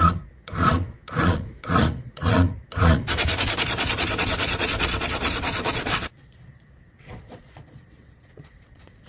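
Abrasive paper rubbed by hand over a curved sheet-metal part of an old oil pump. It starts with six separate slow strokes, then rubs quickly back and forth for about three seconds and stops abruptly.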